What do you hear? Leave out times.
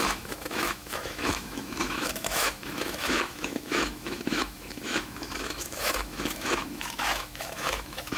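Refrozen humidifier frost being bitten and chewed: a dense, continuous run of crisp, sharp crunches close to the microphone.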